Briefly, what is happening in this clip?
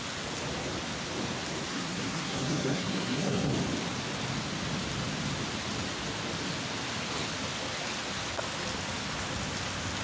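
Heavy rain pouring steadily onto a flooded street during a thunderstorm.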